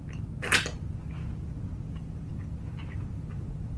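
A person chewing a small piece of veggie burger: quiet, soft mouth clicks at irregular intervals, with one louder short noise under a second in.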